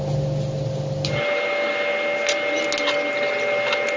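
Small hard parts of a plastic lamp holder and screwdriver being handled during wiring: a few sharp clicks, the loudest two close together about three seconds in.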